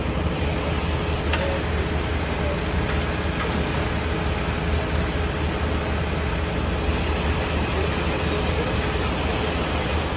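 Heavy diesel truck engine idling steadily, a constant low hum, with a couple of faint clicks about one and a half and three and a half seconds in.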